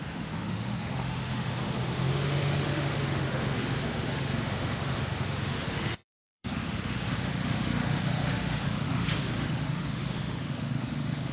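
A steady low hum under an even hiss, with a few faint clicks. The sound cuts out completely for about half a second midway.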